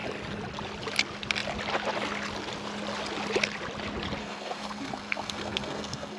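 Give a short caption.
Small waves lapping and splashing against shoreline rocks, with scattered sharp clicks from a spinning reel being handled.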